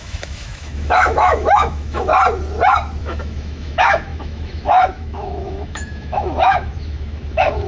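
Dog barking repeatedly: about ten short barks, some in quick runs of two or three.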